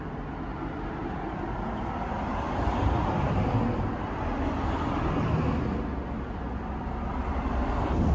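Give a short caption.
Road traffic going by: cars passing in swells.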